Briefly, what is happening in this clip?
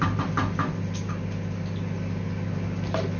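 Kitchen handling sounds over a steady low hum.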